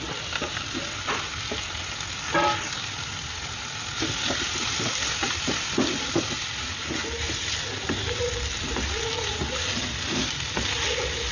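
Shredded chicken and chili paste sizzling in hot oil in a nonstick wok, stirred and turned with a wooden spatula that knocks and scrapes against the pan now and then.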